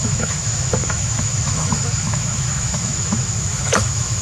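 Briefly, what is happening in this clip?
Insects droning in one steady high-pitched tone, over a low steady rumble, with a dozen scattered sharp clicks and taps.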